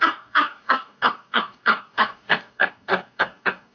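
A woman laughing hard into a bundle of cards held over her mouth, in a run of short breathy pulses about three a second that slowly fade.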